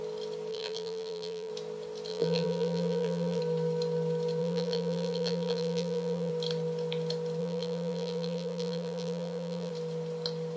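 Singing bowls ringing with long, steady tones. About two seconds in, a bowl is struck and rings on with a low hum and clear higher overtones. Faint, short high chirps and ticks sound over them.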